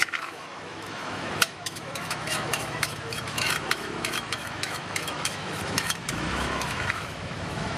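Wooden pestle knocking in a clay mortar while a spoon scrapes and tosses shredded green papaya for som tum, the knocks coming fast at first and only now and then after a couple of seconds. Voices and a vehicle's engine hum build up behind it.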